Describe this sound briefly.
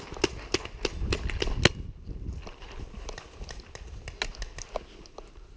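Compressed-air paintball markers firing.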